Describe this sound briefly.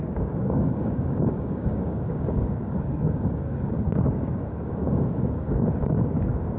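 Distant fireworks display.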